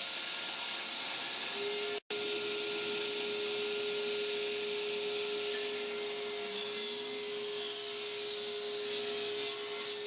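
Table saw running and cutting a dado along a wooden beam: a steady motor whine under a loud hissing cut. The cutting noise eases about five and a half seconds in while the saw keeps running.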